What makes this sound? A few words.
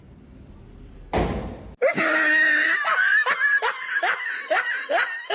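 laughter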